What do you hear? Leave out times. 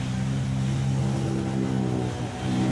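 Quad bike (ATV) engines running at a steady pitch over the rush and splash of fast-flowing water.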